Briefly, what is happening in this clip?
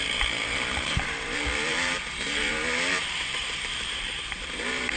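Dirt bike engine heard from on the bike, its revs rising and falling over and over as the throttle opens and closes along the trail. Low wind rumble on the microphone and scattered sharp knocks from the bike jolting over bumps.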